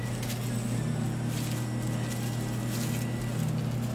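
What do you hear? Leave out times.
A steady low machine hum with a few short scrapes and clicks of a metal gelato spatula working gelato in a tray.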